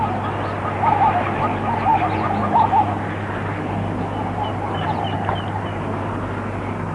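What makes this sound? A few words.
birds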